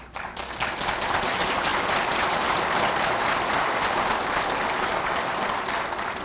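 Audience applauding: a few separate claps, swelling within about a second into dense clapping from many hands, which dies away near the end.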